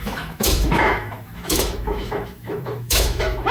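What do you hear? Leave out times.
A series of irregular knocks and bumps against a glass sliding door.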